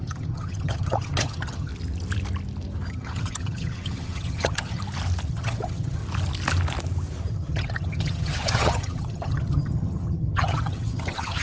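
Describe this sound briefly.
Water splashing and sloshing as someone wades in sandals through a shallow muddy stream, with many short irregular splashes and squelches.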